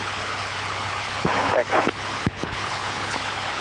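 Steady drone of a Cessna 172G's engine and propeller inside the cabin, running at reduced power for the descent with carburettor heat on. A few brief faint voice fragments come through about one and a half seconds in, and there is a single sharp click about two and a half seconds in.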